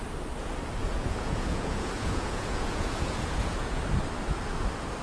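Wind blowing across the camera microphone over the steady wash of ocean surf, a constant noisy rush strongest in the low end.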